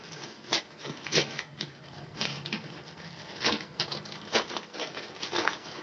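White plastic courier mailer bag crinkling and rustling as it is pulled and torn open by hand, with irregular sharp crackles about once a second.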